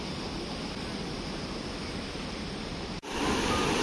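Steady rushing noise of outdoor water and air. After a sudden cut about three seconds in comes the louder, steady rush of a swollen, muddy river in flood pouring over boulders.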